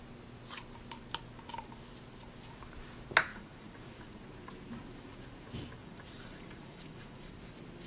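Hands handling Play-Doh: pulling it out of its plastic tub, then rolling it between the palms. Soft rubbing with scattered light clicks, and one short, sharp sound about three seconds in, the loudest of the lot.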